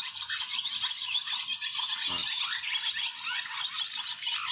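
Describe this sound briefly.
Dense chorus of swallows twittering, a continuous mass of short overlapping chirps from a large flock gathering at a roost.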